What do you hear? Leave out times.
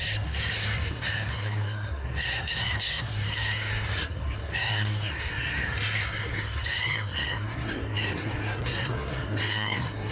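A flock of gulls calling constantly, many high, arching calls overlapping one another, over a steady low rumble.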